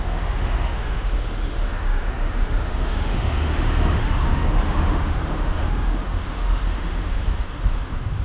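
Street traffic: a car passing, its tyre and engine noise swelling to a peak about three and a half to four and a half seconds in and then fading, over a steady low rumble.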